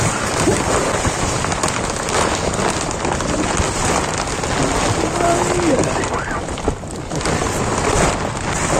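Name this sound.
tent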